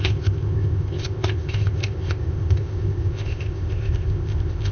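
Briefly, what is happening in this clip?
Small paper pieces rustling and ticking as a stack is flipped through and handled, in short irregular clicks, over a steady low hum.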